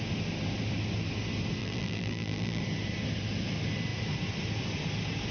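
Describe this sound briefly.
Helicopter engine and rotor noise heard from inside the cabin in flight: a loud, steady drone with a constant high whine on top.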